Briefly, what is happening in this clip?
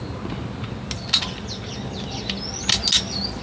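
Hard plastic clicks as a Bluetooth speaker's plastic button strip is pressed and snapped into place on its housing.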